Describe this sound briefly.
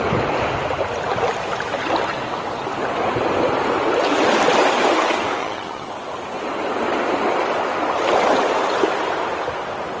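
Waves washing in and out.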